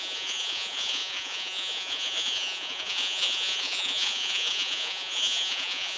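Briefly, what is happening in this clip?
A breeding colony of terns, mainly Arctic terns, calling all at once: a dense, unbroken chorus of many overlapping high, harsh calls.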